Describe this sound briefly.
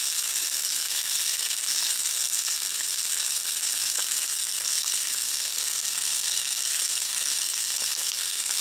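Chicken leg on a bamboo skewer roasting over hot embers, sizzling.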